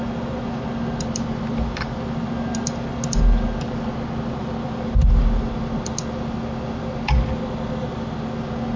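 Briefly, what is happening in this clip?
Scattered computer mouse and keyboard clicks, often in quick pairs, with a few soft thumps, over a steady low hum.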